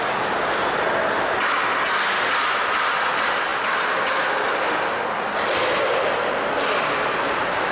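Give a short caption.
Ice hockey game sounds in a rink: repeated sharp clacks of sticks and puck, irregularly spaced, over a steady noisy rink background with faint voices.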